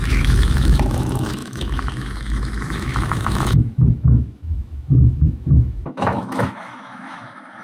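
Tiny magnetic balls clicking and scraping as a card is dragged through a packed slab of them. The noise cuts off suddenly, then comes a series of dull thumps as hands pat and press on the block of balls.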